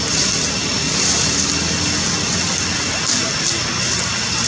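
Steady low mechanical hum over a constant background noise, with no distinct events.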